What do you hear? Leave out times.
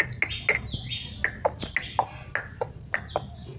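Indian ringneck parakeet calling: a quick run of about a dozen short, sharp chirps and clicks.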